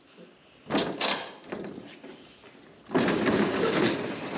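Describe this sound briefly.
Keys jingling and a padlock being worked on a metal roll-up storage-unit door.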